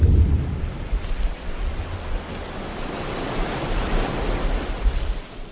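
Steady rushing noise with a deep rumble underneath, easing off near the end.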